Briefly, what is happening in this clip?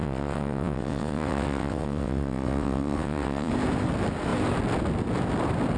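Dirt bike engine running under way, its pitch rising and falling with the throttle, with wind buffeting the microphone.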